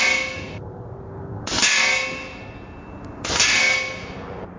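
AGT Uragan 2 .25-calibre PCP air rifle firing three shots about two seconds apart. Each is a sharp report followed by a metallic ring that dies away within about a second.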